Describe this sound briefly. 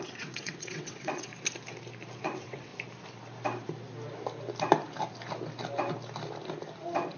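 Red panda chewing crumbly food, a faint, irregular run of small clicks and crunches of eating.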